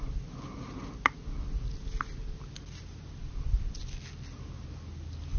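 Eyebrow makeup tools worked close to the microphone: light brushing and scratching strokes with a sharp click about half a second in and a smaller tick a second later.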